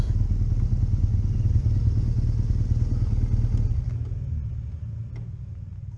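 BMW R1200GS boxer-twin motorcycle engine running as the bike rolls along at low speed, a steady low rumble heard from the rider's helmet camera. It fades out over the last two seconds.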